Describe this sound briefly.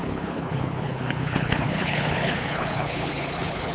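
Two BB 69000 diesel locomotives in multiple unit moving a train of ballast hopper wagons, their engines running with a steady low drone.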